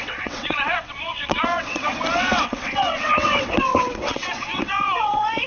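Voices from a children's TV show playing through a tablet's small speaker, thin-sounding and cut off in the highs. A single sharp click about three and a half seconds in.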